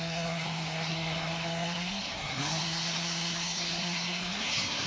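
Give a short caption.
Homemade table circular saw running steadily through teak timber, a constant whine over broad sawing noise.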